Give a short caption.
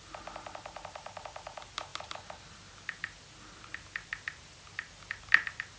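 Typing on an iPhone 13's touchscreen keyboard: quick runs of small clicks in short groups.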